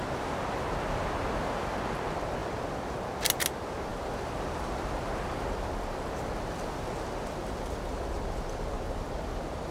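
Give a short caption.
Wind blowing steadily, swelling and easing in slow gusts.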